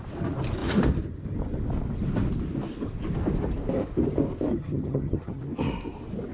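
Wind buffeting the microphone as an uneven low rumble on an open boat deck, with a couple of sharp knocks of handling near the start.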